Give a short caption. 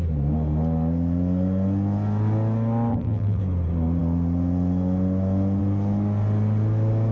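Mazda Miata's freshly rebuilt inline-four engine driving.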